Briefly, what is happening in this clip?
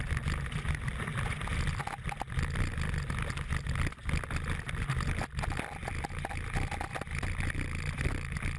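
Ski running fast over snow, heard through a camera mounted at the binding.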